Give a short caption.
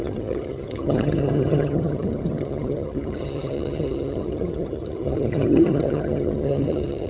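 Scuba breathing through a regulator, heard underwater.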